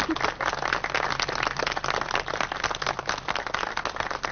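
A small crowd applauding, many hands clapping irregularly.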